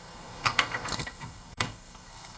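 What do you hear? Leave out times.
Ratchet socket wrench clicking in short, irregular runs as it loosens the carburetor mounting bolt on a small lawnmower engine.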